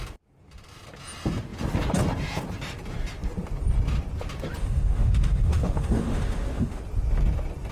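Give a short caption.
Lifted Ram Power Wagon pickup crawling down steep rock ledges: a low engine rumble under the crunch and crackle of tyres rolling over rock and loose gravel, with scattered knocks and scrapes.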